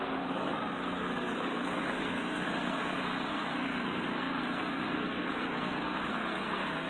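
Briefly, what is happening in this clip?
Riding lawn mower engine running steadily at an unchanging speed, heard from the driver's seat.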